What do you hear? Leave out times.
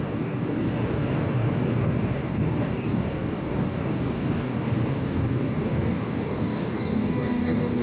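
A eurobahn Stadler FLIRT electric multiple unit rolls slowly past alongside a station platform, its wheels and running gear rumbling on the track.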